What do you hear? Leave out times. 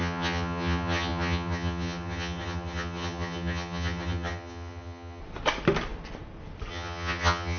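A tarot deck being shuffled by hand.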